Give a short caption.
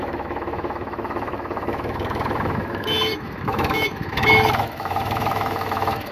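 Eicher 485 tractor's three-cylinder diesel engine running steadily at low revs as the tractor is driven slowly over soft ground, with a few short knocks and rattles.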